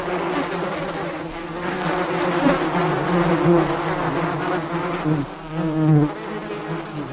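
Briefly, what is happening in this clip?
Many bees buzzing together in a continuous drone that rises and falls.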